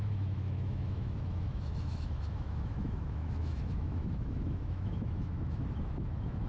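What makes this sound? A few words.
car engine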